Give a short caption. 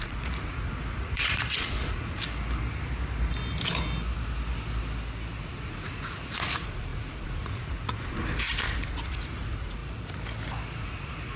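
Sharp clicks and snaps of small plastic slime containers being handled and their lids pressed and opened, a dozen or so scattered irregularly.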